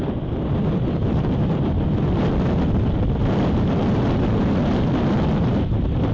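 Loud, steady wind buffeting an outdoor camera microphone, a dense low rumble of noise with no breaks.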